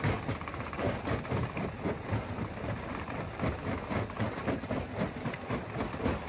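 Jaw-type rock crusher running as it crushes stone: a steady machine drone broken by frequent irregular knocks and clatter of rock.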